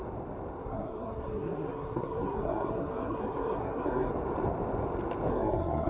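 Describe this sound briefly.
Steady rolling rumble and wind noise from a road bike in motion, picked up by a camera fixed to its handlebars.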